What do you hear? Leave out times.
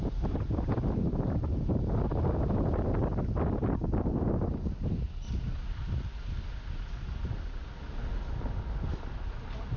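A car driving slowly, its rumble mixed with wind buffeting the microphone.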